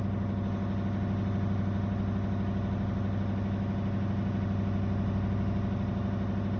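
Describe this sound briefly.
Boat engine running steadily underway, a low hum that holds one pitch, with the wash of water from the wake.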